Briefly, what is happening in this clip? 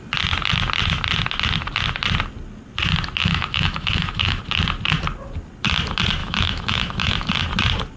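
Typing on a custom 60% mechanical keyboard with lubed Darling Frankenswitch switches, a polycarbonate plate, ePBT keycaps and a foam-dampened walnut case.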